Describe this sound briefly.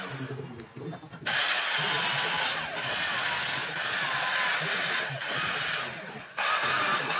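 Handheld electric carving tool cutting into rosewood, its motor whine wavering under load.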